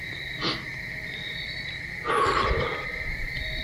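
Steady high trill of crickets, with a person's heavy breathy exhale, a sigh, about two and a half seconds in.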